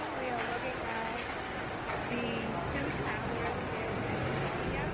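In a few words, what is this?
bleep tone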